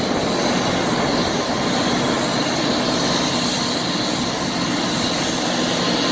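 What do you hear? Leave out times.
AH-64D Apache attack helicopter lifting off and flying away.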